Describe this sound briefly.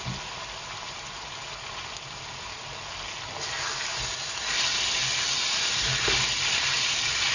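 Chicken pieces sizzling in spice paste in a wok while a spatula stirs and scrapes them.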